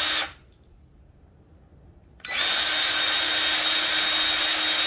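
Milwaukee M18 Fuel 2646-20 cordless grease gun running with a steady high whine, stopping for about two seconds and then starting again and running on. The new pump is priming, working air out of the system before grease comes through.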